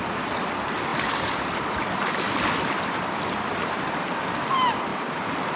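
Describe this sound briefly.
Steady rush of a shallow, fast river running over rocks.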